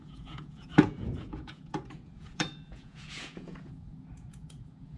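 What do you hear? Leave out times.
Scattered clicks, knocks and rattling handling noises from hands working parts inside a laser printer's sheet-metal frame while refitting the swing plate assembly.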